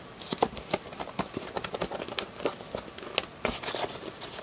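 Pages of a Tazo collector album being handled and turned: a run of light crinkles and small irregular clicks.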